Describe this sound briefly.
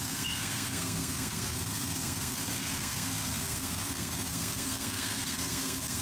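Beef burger patties and bacon sizzling on a steel flat-top griddle, a steady frying hiss over a steady low hum, with a spatula scraping the griddle now and then.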